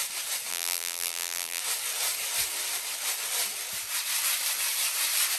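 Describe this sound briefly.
Cracked corn being shaken through a woven bamboo sieve.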